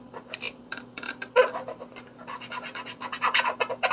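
Marker drawing on an inflated latex balloon: short scratchy strokes, sparse at first and coming thicker and faster in the second half.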